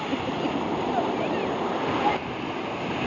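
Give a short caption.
Sea surf washing in over shallow water around people's legs, a steady loud rush of breaking waves and swash.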